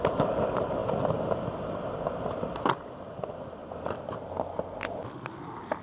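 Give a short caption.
Skateboard wheels rolling over rough concrete, a steady grinding rumble, broken by several sharp clacks of the board striking the ground.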